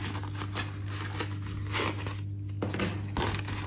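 Paper instruction sheets and thin plastic sticker films rustling and crinkling as they are handled in a cardboard box, with scattered soft clicks, over a steady low hum.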